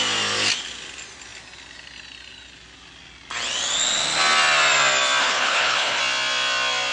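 High-speed rotary polisher spinning a yellow airway buff loaded with green compound against a metal tank. It cuts off about half a second in and winds down with a falling whine, then starts again near three and a half seconds in with a rising whine and runs steadily while buffing.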